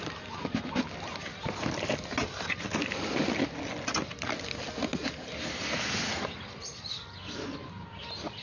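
Cardboard box and plastic stretch wrap being handled: irregular crinkling and crackling clicks, with a longer rustle about five and a half seconds in.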